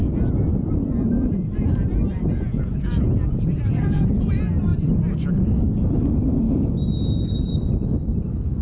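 Wind buffeting the camera microphone with a steady low rumble, over faint distant shouts and voices from the lacrosse field. A brief high steady tone sounds about seven seconds in.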